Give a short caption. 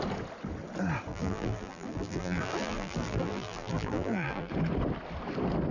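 Fast, shallow river water rushing and splashing around a plastic sit-on-top kayak as it is paddled through a riffle among sunken logs, with wind on the microphone. Paddle splashes and short knocks against the hull come through it.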